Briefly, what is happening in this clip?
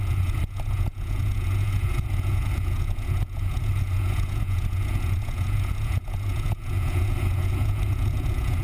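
Yamaha R1 sport bike's inline-four engine running at a steady cruise, its low drone mixed with wind and road noise. The level holds steady apart from a few brief dips.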